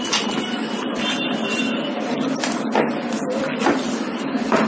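Hand mixing and kneading minced mutton with mustard oil in a glass bowl: soft working of the wet mince, with four sharp clicks, mostly in the second half, over a steady background hiss.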